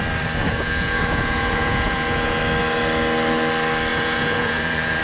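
Tohatsu 9.8 hp short-shaft outboard motor running steadily at cruising speed, pushing a small inflatable dinghy along.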